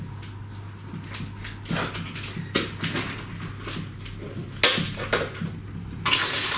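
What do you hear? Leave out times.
Gift wrapping paper and gift labels being handled.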